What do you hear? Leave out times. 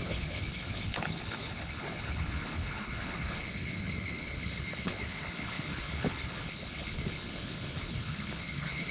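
Insects buzzing steadily and high-pitched in the background.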